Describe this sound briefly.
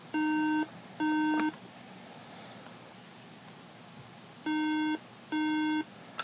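MacBook Pro alarm beeping at startup.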